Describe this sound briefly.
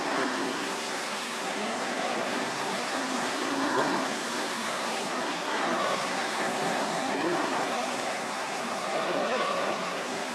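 Pressure washer spraying a wooden deck: a steady hiss of the high-pressure jet on the wet boards, swelling and easing as the wand sweeps back and forth.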